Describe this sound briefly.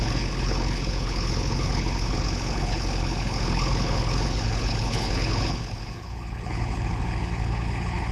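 Diesel engine of a JCB 3DX backhoe loader running steadily as it digs and loads soil.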